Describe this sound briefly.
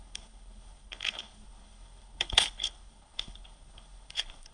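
Hands handling a fold-out cardboard CD case with plastic disc trays: scattered sharp clicks and taps, with a few brief rustles of card and packaging.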